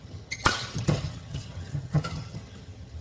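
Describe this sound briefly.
Badminton rackets striking a shuttlecock back and forth in a fast singles rally.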